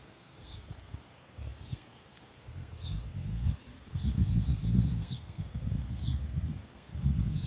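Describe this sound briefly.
A steady high drone of summer insects.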